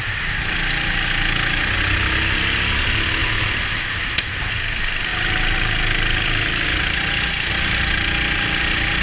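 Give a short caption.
Rental go-kart at racing speed, heard from on board: the motor's pitch rises and falls repeatedly through the corners over a heavy steady rumble.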